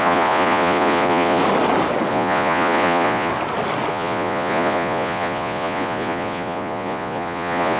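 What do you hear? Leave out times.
Atlantic Ocean surf.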